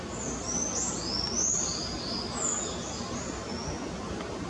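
Birds chirping: a quick run of short, high chirps for the first three and a half seconds or so, over steady outdoor background noise.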